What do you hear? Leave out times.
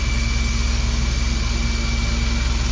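A medical helicopter running on the ground with its rotor turning: a steady high turbine whine over a fast low rotor beat.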